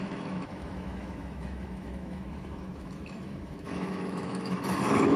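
RC buggy's small electric motor whirring as the buggy rolls down the ramps out of a toy container truck. It is quiet at first, then grows louder about three and a half seconds in as the buggy speeds up and drives off.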